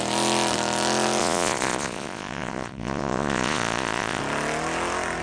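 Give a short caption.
Car engines revving hard, pitch rising and falling.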